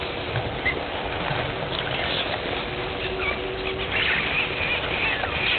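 Outdoor bush ambience: a steady hiss with small birds chirping, the calls coming thickest in the last two seconds.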